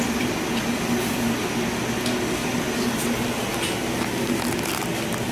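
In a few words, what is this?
lab equipment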